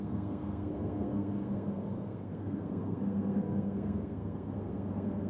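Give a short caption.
Steady low mechanical rumble with a hum.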